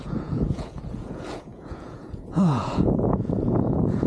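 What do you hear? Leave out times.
Skis running through deep powder snow: a continuous rushing, scraping hiss with many short crunches, mixed with wind buffeting the camera microphone.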